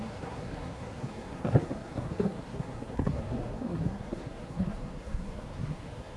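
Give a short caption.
Thunderstorm: rain falling steadily with rolling thunder.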